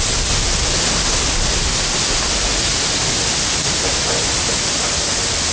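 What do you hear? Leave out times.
Garden hose spraying water steadily onto a crushed-gravel paver base, moistening the gravel so it compacts better when tamped.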